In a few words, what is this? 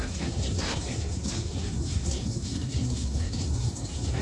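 dripping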